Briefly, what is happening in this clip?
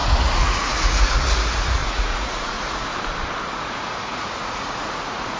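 Two vehicles passing by one after another on a street, each a rush of tyre and engine noise that swells and fades away.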